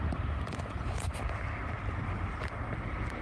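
Outdoor background with a low, uneven rumble of wind on a handheld microphone and a few faint clicks and taps from handling.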